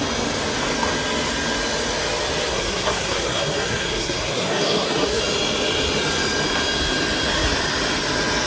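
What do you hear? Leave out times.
Robot vacuum cleaner running with a steady whir.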